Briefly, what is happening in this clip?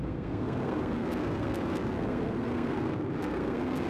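Dirt-track stock car's engine running loud inside the stripped cockpit.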